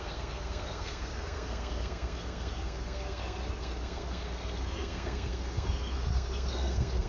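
Grassland ambience: a steady low rumble, with many faint, short, high chirps scattered throughout and a few low thumps in the last couple of seconds.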